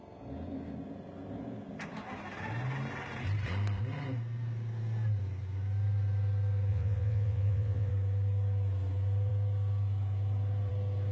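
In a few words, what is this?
car engine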